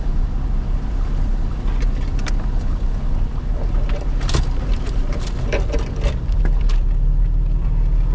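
Vehicle engine running steadily at low speed, heard from inside the cab as it drives along a waterlogged dirt trail. Short sharp knocks and scrapes come at intervals, and the engine gets louder about six and a half seconds in.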